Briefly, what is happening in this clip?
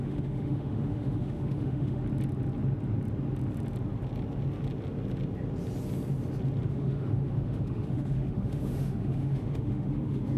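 Car cabin noise while driving: a steady low drone of engine and tyres on the road, with a few brief swells of higher hiss.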